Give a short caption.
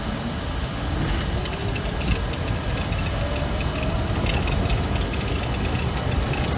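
New York City Subway C train pulling out of a station and running through the tunnel, heard from inside the train.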